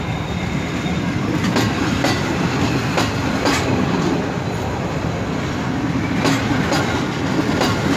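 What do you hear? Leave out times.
Passenger coaches of a long PKP Intercity TLK train rolling past, a steady rumble with the wheels clacking over rail joints in repeated clusters of sharp clicks.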